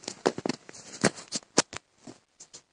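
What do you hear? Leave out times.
Gorenje WA 50050 front-loading washing machine tumbling its load during the wash cycle: the drum motor runs steadily.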